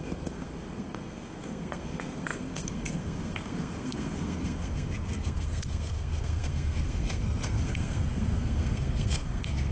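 Knife cutting and prying coconut meat away from the shell: a scatter of sharp little clicks and snaps. Under it runs a steady low rumble that grows louder in the second half.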